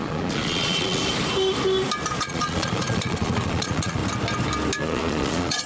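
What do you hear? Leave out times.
Quick metallic clinks and taps of a steel mug, fork and spatula against a large flat iron griddle, over a steady background of stall and street noise.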